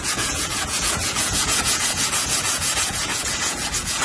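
Hand sanding of a fibreglass repair with wet-or-dry sandpaper wrapped around the soft foam side of a Kovax Candy Block, the paper rasping across the surface in quick, even back-and-forth strokes.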